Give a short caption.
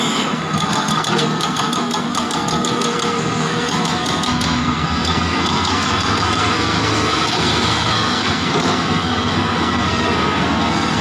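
Diesel engine of a Zoomlion ZE370E crawler excavator running steadily as the machine loads rock.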